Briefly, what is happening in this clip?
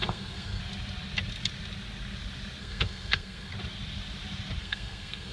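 A car's engine and cabin noise heard from inside the car as it rolls slowly: a steady low rumble.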